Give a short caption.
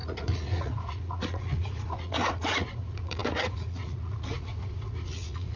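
Small handling sounds from a zippered hard-shell case being opened in the hands.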